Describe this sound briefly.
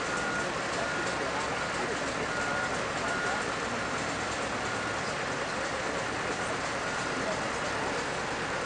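Reversing alarm on heavy construction equipment beeping at a steady rate, all on one pitch, over a continuous din of heavy vehicle engines and voices.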